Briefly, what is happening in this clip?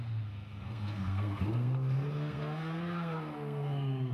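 Small four-cylinder rally car engines revving hard up and down through the gears, the pitch rising and falling with each shift.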